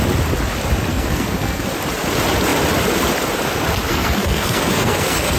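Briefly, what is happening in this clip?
Sea water washing and splashing over lava rocks, with wind buffeting the microphone.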